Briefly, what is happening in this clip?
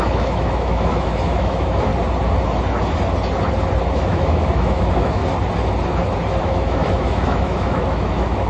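Tokyo Monorail train heard from inside the car while running at speed: a steady low rumble of rubber tyres on the guideway, with a faint steady tone over it.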